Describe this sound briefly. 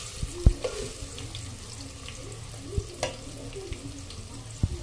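Sliced onions sizzling in hot oil in a steel pot, a steady frying hiss. A few sharp clicks and knocks of a utensil against the pot.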